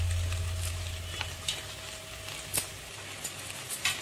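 Spoon stirring mutton keema and scrambled egg in a stainless steel pan, with a few sharp clinks of metal on the pan, the loudest cluster near the end.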